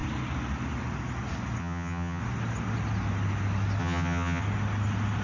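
A steady low mechanical hum, like a distant motor running, over a faint outdoor hiss.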